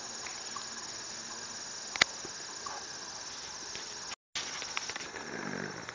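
Steady high-pitched chorus of crickets and other insects trilling in the woods. A single sharp click about one and a half seconds in, a brief dropout past the middle, then rustling near the end.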